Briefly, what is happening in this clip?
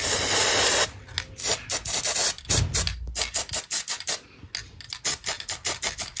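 Aerosol can of gold spray paint hissing onto metal cabinet handles.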